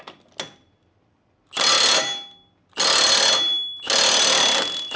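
Milwaukee M18 1,400 ft-lb cordless impact wrench hammering on an axle nut through an impact socket, in four short bursts after a couple of light clicks, with a steady high ring through each burst. It breaks the axle nut loose easily.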